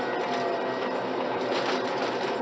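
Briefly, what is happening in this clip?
Kyocera Ecosys FS-3140MFP+ laser printer's motors running steadily with a high whine, while the machine runs its cycle after detecting newly installed original toner.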